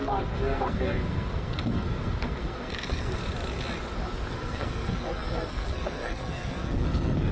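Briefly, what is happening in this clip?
Wind buffeting the microphone in a steady low rumble.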